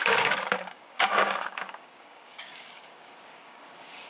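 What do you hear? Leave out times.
Gravel pouring from a plastic bucket into a post hole.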